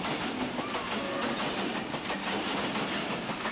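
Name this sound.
passenger train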